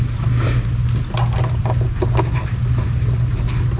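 Scattered light clicks and taps of a cable and rubber plug being handled and pushed up into the bottom of a plastic electrical connection box, over a steady low hum.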